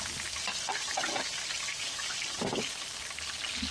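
Breaded zucchini slices frying in hot avocado oil in a cast-iron skillet, a steady crackling sizzle. A few light clicks about a second in and a brief knock a little later, of the pan or utensils being handled.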